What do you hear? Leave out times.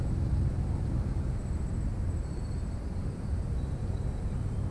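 A steady low engine-like rumble.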